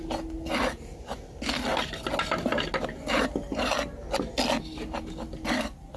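Metal spoon stirring a dry mix of gram flour, cornflour and ground spices in a glazed clay bowl, scraping and clinking against the bowl in quick, irregular strokes.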